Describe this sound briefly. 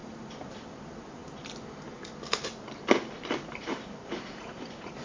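A dry MRE cracker being chewed close to the microphone.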